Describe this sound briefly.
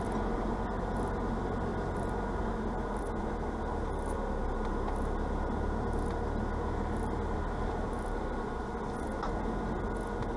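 Steady low rumble of a vehicle's engine and tyres heard from inside the cabin at slow driving speed.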